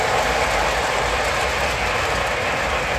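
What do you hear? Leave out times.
MTH O gauge model trains running on three-rail track: a steady running noise of motors and wheels on the rails.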